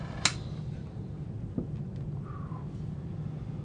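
A handheld lighter lighting a cigar clicks once sharply about half a second in, with a much fainter click about a second later, over a low steady room hum.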